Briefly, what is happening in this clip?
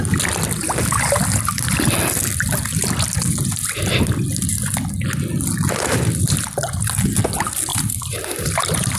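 Water dripping and splashing as a fishing net is hauled in by hand over the side of a small boat, with a netted fish thrashing at the surface.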